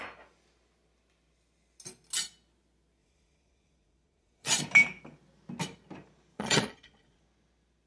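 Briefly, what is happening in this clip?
Ceramic mugs, plates and metal spoons clinking and knocking against each other and the wire racks as a countertop dishwasher is loaded.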